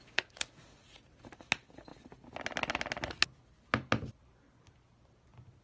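Plastic bag of powder hair lightener crinkling as the powder is shaken out into a plastic tint bowl. A dense crackle of about a second comes in the middle, with a few sharp taps and clicks before and after it.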